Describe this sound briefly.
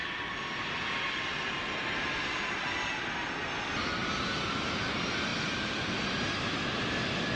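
Boeing 747-300 jet engines whining with several high tones, some sliding in pitch, as the airliner taxis.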